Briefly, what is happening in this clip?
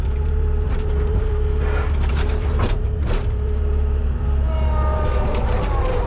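A 2017 Takeuchi TL8 compact track loader's 74-hp diesel engine running steadily while the machine works, with sharp clanks now and then.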